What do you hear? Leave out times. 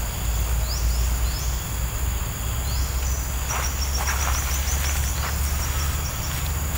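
Forest ambience.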